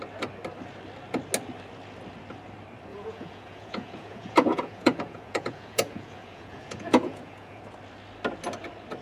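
Small metal wrench clinking and clicking against the brake line nuts on a brake master cylinder as they are tightened: a dozen or so sharp, irregular metallic taps.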